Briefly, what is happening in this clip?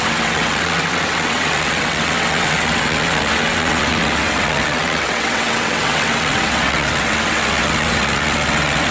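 Farm tractor's diesel engine running hard and steady under heavy load as it pulls in a tractor tug-of-war.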